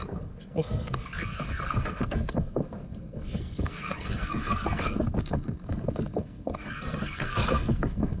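Fishing reel being wound in against a hooked snapper on a bent rod, its whirr coming in spurts, over water slapping and small knocks against the plastic kayak hull.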